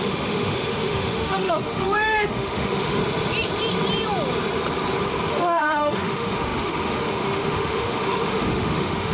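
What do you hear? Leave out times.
Strong wind noise on the camera's microphone during a fast bicycle descent.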